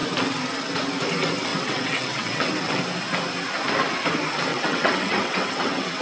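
Steady outdoor background noise: a constant hiss with a thin, high, unchanging whine over a low hum, and scattered faint ticks.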